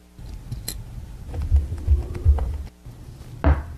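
Close-miked watchmaking: steel tweezers and small parts tapping and clicking on a watch movement, with soft handling bumps. One sharp click near the end is the loudest sound.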